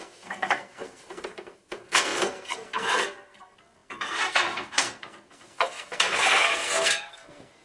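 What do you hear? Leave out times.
Manual tile cutter scoring a ceramic tile: the scoring wheel rasps along the glazed surface, with clinks and knocks of tile and cutter between the scrapes.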